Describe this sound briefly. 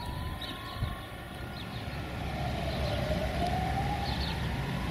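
A faint siren wailing.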